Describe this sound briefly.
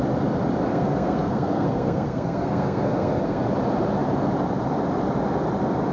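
Cabin noise of a vehicle driving on a dirt road.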